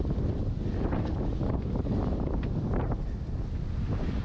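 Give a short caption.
Strong wind buffeting the camera microphone, a steady low rumble, with water splashing and hissing from the choppy sea passing under the foilboard in short bursts.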